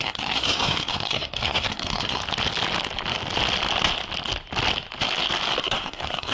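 Packaging crinkling and rustling in a dense, irregular run of small crackles as a microphone shock mount is unwrapped.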